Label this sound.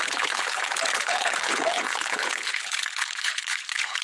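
applause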